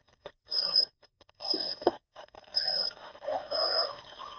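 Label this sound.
animal call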